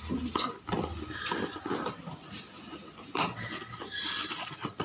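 Small cardboard shipping box being handled and pried open: cardboard scraping and rustling, with one sharp click about three and a half seconds in.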